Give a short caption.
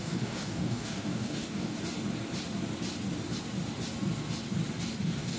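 Jiangsu Ruyu RYS10402B two-colour perfector sheetfed offset press running, printing 28 gsm paper.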